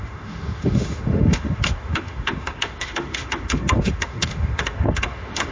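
A twig tapping on the wooden slats of a park bench like a xylophone: a quick, irregular run of light clicks, several each second.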